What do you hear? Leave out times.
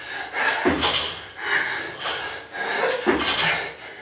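A man's heavy, laboured breathing under a loaded barbell.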